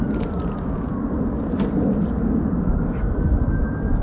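A low outdoor rumble with a faint engine drone whose pitch falls, then rises again. A few small clicks stand out.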